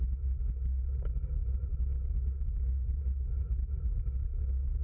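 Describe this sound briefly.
Wind rushing over the microphone of a camera on a moving road bike, a loud, steady low rumble, mixed with the hum of the tyres on asphalt.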